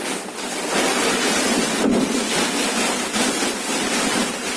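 Multilayer aluminium-foil insulation sheet crinkling and rustling loudly as it is handled and folded.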